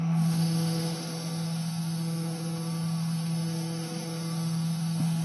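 Steady low hum of a small CNC mill running, its spindle turning a single-flute 1/8-inch end mill through a pocket in a metal part. A faint wavering comes about twice a second.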